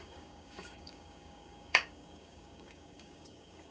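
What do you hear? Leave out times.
A wet hand patting and pressing thick cornmeal and zucchini batter flat in a round baking pan: faint soft pats and small clicks.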